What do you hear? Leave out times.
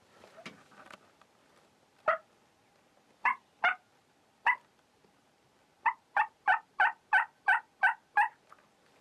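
Wild turkey hen yelping: a few single yelps.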